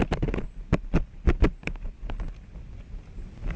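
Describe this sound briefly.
Irregular, loud knocking and tapping close to the microphone, coming in uneven clusters.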